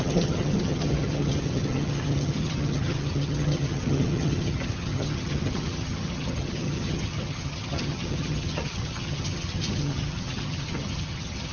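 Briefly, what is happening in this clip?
Steady rain falling on leaves.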